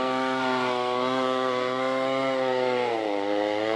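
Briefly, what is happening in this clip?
Poulan-built Ridgid 590 two-stroke chainsaw with an unsharpened chain cutting through a log at full throttle, its engine note held down and wavering under load.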